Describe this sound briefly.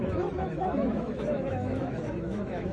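Indistinct chatter of several people talking at once in a small crowd.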